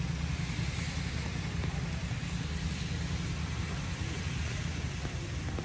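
City street traffic on rain-wet roads: a steady low rumble of engines under an even hiss of tyres and rain.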